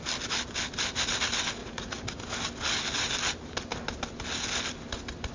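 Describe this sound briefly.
Fine-mesh stainless steel sieve shaken over a metal bowl as flour is sifted onto sliced apples: a faint, stop-start hissing rustle.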